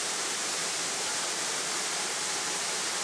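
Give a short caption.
Waterfall plunging into a rock pool: a steady, loud rush of falling water with a bright hiss, unchanging throughout.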